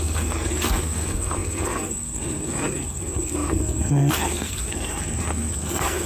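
A single short, pitched call about three and a half seconds in, like one bark, over a faint outdoor background with a sharp click about half a second in.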